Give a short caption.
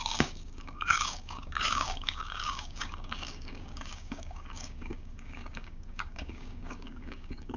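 Crunchy bite into a deep-fried rice cake (tteok) stick close to the microphone.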